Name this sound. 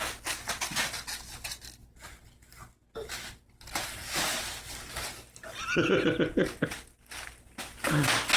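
bubble wrap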